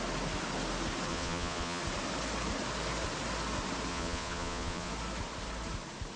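Artificial rock waterfall pouring into a pond, a steady rush of falling, splashing water that eases slightly near the end.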